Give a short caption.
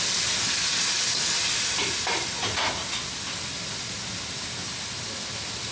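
Ground pork, onion and tomatoes sautéing in oil in a wok, a steady sizzle that starts abruptly and slowly eases off. A slotted spatula scrapes and clicks against the wok as the mix is stirred.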